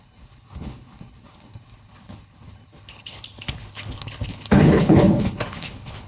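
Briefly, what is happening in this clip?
Horse's hooves thudding softly on arena sand as it is ridden.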